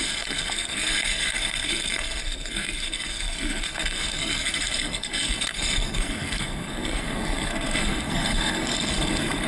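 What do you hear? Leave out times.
Wind rushing over the microphone and tyre noise of a downhill mountain bike descending a dirt and grass course at speed, with a few sharp knocks as the bike hits bumps.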